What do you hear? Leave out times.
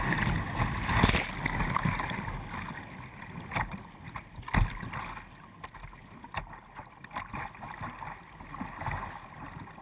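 River rapids rushing and splashing against a plastic whitewater kayak's bow and the camera mounted on it, with irregular sharp splashes.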